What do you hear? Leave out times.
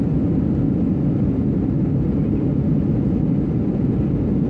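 Cabin noise of an Airbus A320 climbing after takeoff: jet engines and rushing air heard through the fuselage as a loud, steady low rumble.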